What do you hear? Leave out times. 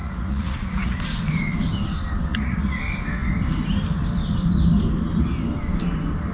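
Woodland ambience.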